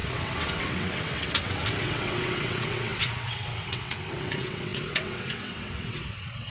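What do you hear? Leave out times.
Scattered sharp clicks and taps of a screwdriver and wiring being handled at a motorcycle's starter relay, over a steady low rumble of vehicle traffic.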